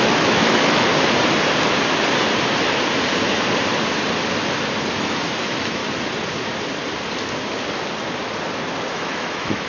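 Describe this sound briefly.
Ocean surf breaking on a rocky beach.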